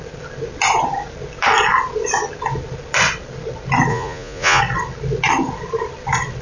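Metal spoon stirring macaroni in boiling water in a nonstick pan: faint, irregular clicks and knocks of the spoon against the pan, about one a second, some trailing off in a short swish.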